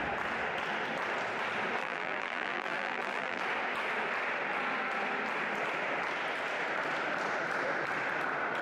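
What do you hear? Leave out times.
Spectators applauding steadily, with some voices mixed in.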